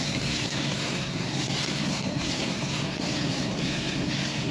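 A handful of windrowed hay twisted and wrung between two hands, the dry stems rustling and crackling continuously. This is a twist test of the hay's moisture before baling, and the farmer judges it still too tough to bale.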